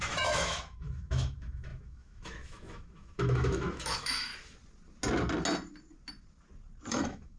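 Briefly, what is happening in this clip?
Dishes and pots knocking and clinking as they are handled: a string of separate knocks and clinks.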